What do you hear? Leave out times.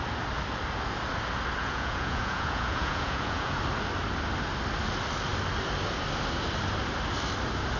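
Steady rumble of distant traffic, fairly loud and unchanging.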